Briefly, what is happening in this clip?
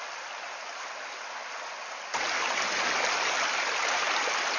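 Small rocky creek splashing over cobbles and tiny cascades: a steady rush of water.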